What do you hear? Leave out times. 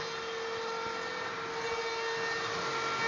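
CNC wood router's spindle running with a steady high whine, its loudness shifting a little as the bit cuts into a wooden board.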